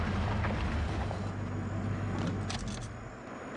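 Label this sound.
car engine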